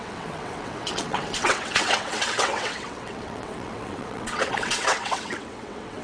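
A toddler's hands slapping and splashing the water of a shallow inflatable paddling pool, in two bouts of quick splashes: one from about a second in, lasting under two seconds, and a shorter one about four seconds in.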